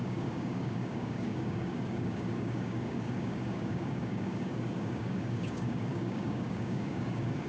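A steady low rumble of background noise at an even level, with one faint click about five and a half seconds in.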